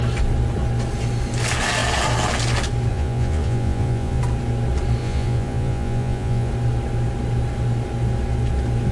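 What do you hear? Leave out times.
Steady low electrical hum with a faint high whine.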